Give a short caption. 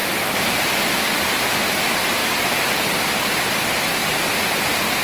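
Steady rain falling: an even hiss with no single drops standing out, unchanging throughout.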